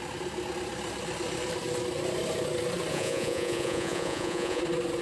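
Diesel engine of a light dump truck loaded with rocks, running steadily as the truck rolls slowly past, growing louder as it comes close.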